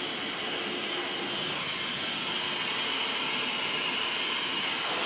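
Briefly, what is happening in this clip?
Ego battery-powered leaf blower blowing out an engine bay: a steady rush of air with a whine.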